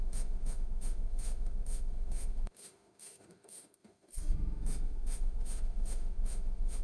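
Ratchet wrench clicking steadily, about three to four clicks a second, as it runs in the large bolt holding the brake caliper bracket to a C4 Corvette's steering knuckle. The clicking breaks off for a second and a half a little before the middle, then comes back with a loud start.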